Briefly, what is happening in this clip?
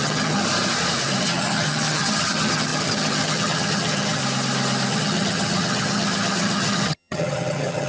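A 2009 Ford Mustang's 4.6-litre V8 idling through its exhaust, revved briefly a few times.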